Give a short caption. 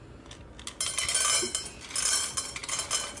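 Dry kibble rattling and clinking in a stainless steel pet bowl under an automatic feeder.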